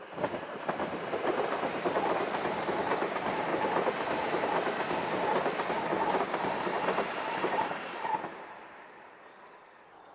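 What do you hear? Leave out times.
Electric multiple-unit passenger train passing close below.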